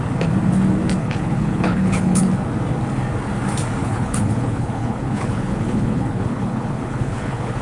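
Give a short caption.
Clear plastic wrap crinkling and rustling as it is handled, in short crackly spells.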